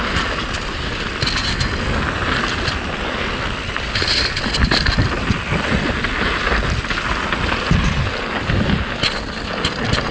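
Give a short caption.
Wind rushing over the action camera's microphone while a YT Capra Core 1 MX full-suspension mountain bike rolls fast downhill, its tyres rumbling over dirt and gravel with a few sharp knocks from bumps.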